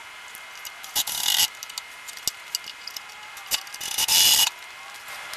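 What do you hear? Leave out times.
Drill press running and boring into a wooden board.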